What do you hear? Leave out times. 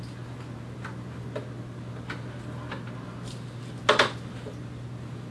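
Aluminium paramotor frame parts knocking and clinking as they are handled and fitted together.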